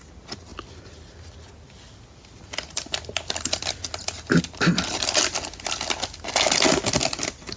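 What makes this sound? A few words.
plastic wrapper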